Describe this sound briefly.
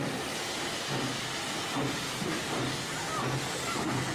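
Furness Railway A5-class 0-4-0 No.20 steam locomotive starting its train.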